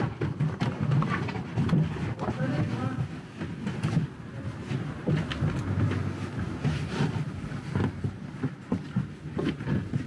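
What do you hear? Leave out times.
Floor mat being pushed and pressed into a VW Transporter's cab footwell, with irregular rustling, scuffing and light knocks as it is worked into place.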